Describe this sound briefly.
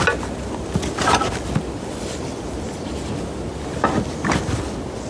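A backpack being packed and closed by hand: a string of short clicks, rustles and a zip.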